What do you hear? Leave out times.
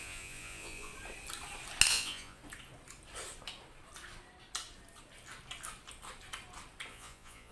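Close-up wet eating sounds of a person eating snails in coconut-milk sauce with his fingers: chewing, lip smacks and sucking, with many small clicks and a couple of sharper clacks.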